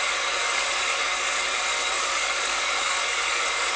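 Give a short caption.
AMA 714B mini lathe running under power with a steady multi-tone whine from its motor and gearing, while the tool takes a light 0.1 mm cut along an aluminium bar.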